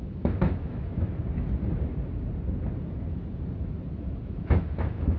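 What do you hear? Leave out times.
Fireworks exploding.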